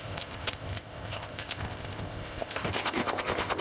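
Light clicks and knocks of a plastic measuring cup and metal cans being handled on a workbench, over a steady low hum. About three seconds in they turn into a quick run of rapid clicking.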